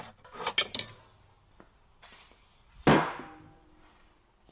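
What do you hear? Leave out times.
Workshop handling noises.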